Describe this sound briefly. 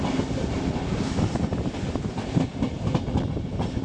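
Wheels of a passenger train of n-Wagen coaches running over the track and clattering irregularly over rail joints and points, heard from an open window of the moving train.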